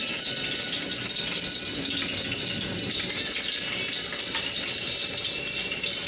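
Green onion pieces sizzling in hot oil in an aluminium wok: a steady hiss with faint crackles.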